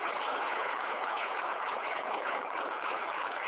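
Audience applauding steadily at the end of a lecture, fading out near the end.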